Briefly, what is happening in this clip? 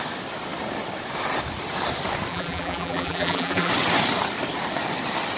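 Skis hissing and scraping over snow, with wind rushing over the microphone.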